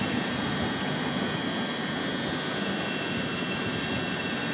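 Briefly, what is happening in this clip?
Thameslink Class 700 electric multiple unit moving along the platform: a steady rumble of wheels on rails under a constant high electrical whine from its traction equipment.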